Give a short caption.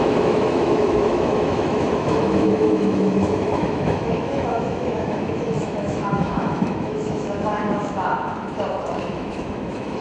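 JR 381 series electric limited express pulling out of the station: a motor tone rises in pitch as it accelerates.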